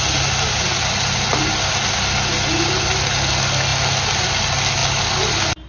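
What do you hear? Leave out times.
Tomatoes and onions frying in an enamel pot on an electric cooktop: a steady sizzle over a low, even hum.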